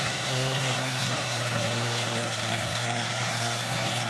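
Diesel farm tractor engine running flat out under heavy load as it drags a pulling sled. It is a loud, steady drone that drops away near the end as the pull finishes.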